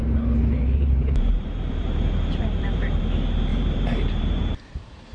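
Inside a passenger train: the steady low rumble of the running train, with a thin, steady high whine joining about one and a half seconds in. The sound cuts off abruptly about four and a half seconds in, leaving much quieter room sound.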